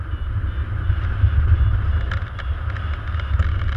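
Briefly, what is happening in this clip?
Wind rushing and buffeting over the microphone in paraglider flight, swelling and easing in gusts.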